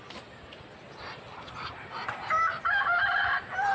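A rooster crowing once, starting about two and a half seconds in and lasting about a second, followed by a short falling call near the end.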